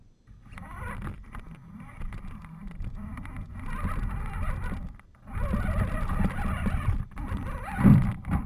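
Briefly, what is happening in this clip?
RC rock crawler truck driving over rocks and dirt, picked up by a camera mounted on the truck: the motor and drivetrain run in bursts with short pauses, and the tyres and chassis crunch and knock against stones.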